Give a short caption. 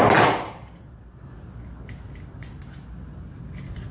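Metal parts of an old sink tap being handled on a table.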